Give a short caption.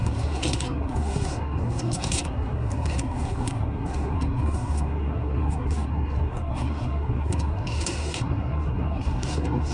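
Plastic bottle label being pulled and crinkled in short, scattered bursts of crackling, over a steady low rumble of a car cabin.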